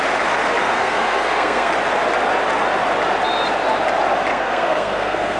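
Football stadium crowd: a steady wash of crowd noise and applause from the stands.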